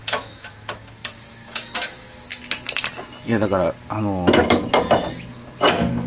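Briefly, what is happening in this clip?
Scattered metal clicks from a Honda Life JB5's rear drum brake as its adjuster is worked with a tool.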